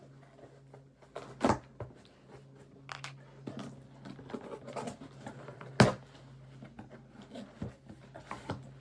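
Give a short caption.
Packaging being handled and pulled open: irregular rustling, scraping and clicks.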